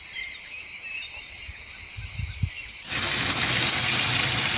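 Crickets chirring steadily, with a few faint bird chirps. About three seconds in, this gives way suddenly to a much louder, steady sizzle of green hot peppers frying in oil in a pan.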